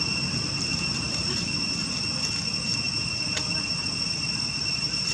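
Steady, unbroken high-pitched insect drone with a low rumble underneath; a single faint click a little past halfway.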